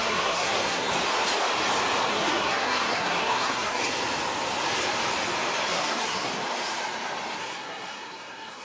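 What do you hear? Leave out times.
Electric ÖBB train passing close at speed.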